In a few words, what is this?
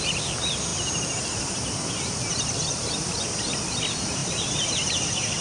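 bee-eater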